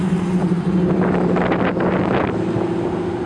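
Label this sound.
car engines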